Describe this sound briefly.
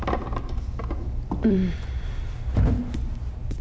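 Side-by-side refrigerator door being handled.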